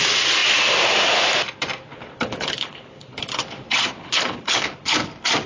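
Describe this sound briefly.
Ratchet wrench tightening the nut of a duct clamp.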